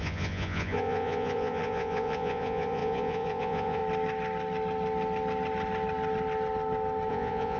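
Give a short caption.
Indian Railways diesel-hauled express train running through without stopping. The engine rumble builds as the locomotive goes by, with the rapid clatter of coach wheels over rail joints.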